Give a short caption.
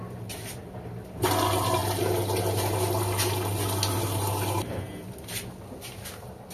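Front-loading washing machine tumbling a wet load, with scattered knocks and sloshing from the drum.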